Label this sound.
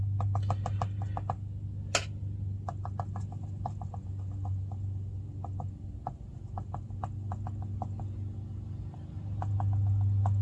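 paintbrush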